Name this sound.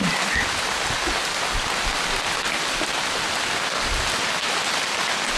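rain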